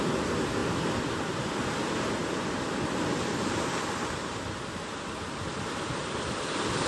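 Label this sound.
ocean waves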